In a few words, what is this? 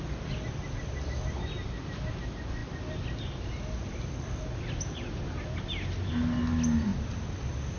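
cattle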